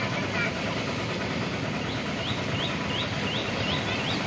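A steady low engine rumble, with a bird repeating a short rising call about twice a second from about halfway through. The calls come quicker near the end.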